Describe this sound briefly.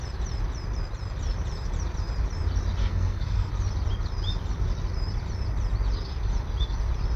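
Outdoor ambience.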